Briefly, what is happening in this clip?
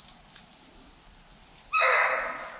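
Steady, high-pitched drone of insects in the woods, holding one even tone throughout.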